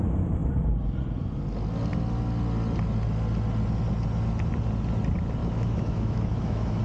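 A car driving on the road: steady engine drone with tyre and road noise.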